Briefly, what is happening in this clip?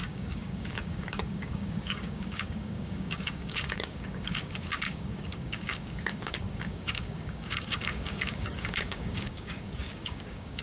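Orange tabby cat chewing dry kibble.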